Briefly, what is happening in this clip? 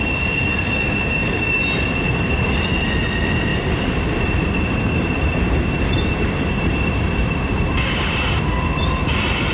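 Boxcars and hopper cars of a CSX mixed freight train rolling past close by: a steady, loud rumble of steel wheels on rail.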